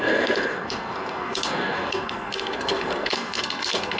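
Small metal parts clicking and tapping as a spacer and bolt are worked by hand into a motorcycle clutch lever clamp on the handlebar: scattered, irregular sharp ticks.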